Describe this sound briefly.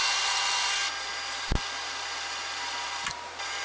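Milling machine spindle running at high speed with a steady high whine while a small cutter works a hole in a metal part.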